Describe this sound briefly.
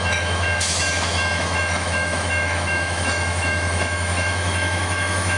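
Freight train passing.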